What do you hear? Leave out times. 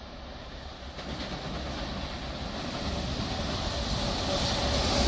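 EF210 electric locomotive hauling a long container freight train, approaching and passing close by. The sound of its wheels on the rails grows steadily louder throughout.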